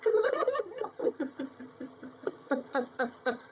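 A person laughing, ending in a run of short, rhythmic bursts of laughter.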